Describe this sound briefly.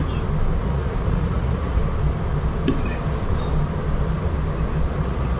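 A few scattered computer keyboard keystrokes.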